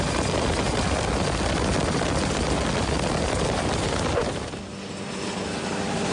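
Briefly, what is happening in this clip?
Long-tail boat's engine revving up hard.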